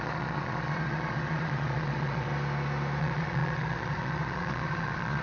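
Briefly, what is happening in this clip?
Tracked rice combine harvester's engine running steadily as the machine crawls across railway rails.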